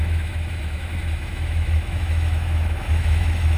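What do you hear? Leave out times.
Eurocopter EC120B helicopter's rotor and turbine heard from on board: a steady low rotor thrum under engine noise.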